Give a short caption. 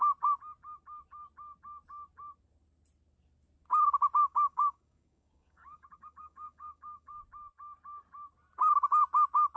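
Zebra dove (perkutut) cooing.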